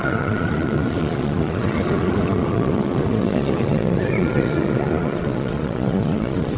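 A steady low rumble, with faint voices echoing now and then in the background.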